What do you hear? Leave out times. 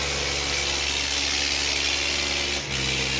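Diesel tractor engines of a Kubota and an Eicher running hard under load in a tug-of-war pull.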